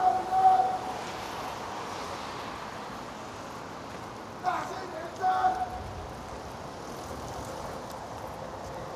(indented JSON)
{
  "title": "COUCOU LES NAUFRAGES ! L'harrangueur d'Hermannplatz - L'harrangueur d'Hermannplatz",
  "date": "2012-02-12 20:00:00",
  "description": "COUCOU LES NAUFRAGES !\nCaptured by Oscar Inzo",
  "latitude": "52.49",
  "longitude": "13.42",
  "altitude": "42",
  "timezone": "Europe/Berlin"
}